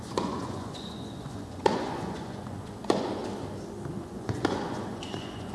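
Tennis ball being struck back and forth in a rally: sharp racket hits and bounces on an indoor hard court, about one every second and a half, each with a short echo.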